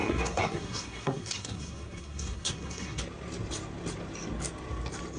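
Close-up eating sounds: a person chewing a mouthful of rice and pork and picking up more rice with the fingers from a metal plate, giving a string of small, irregular wet clicks and squishes.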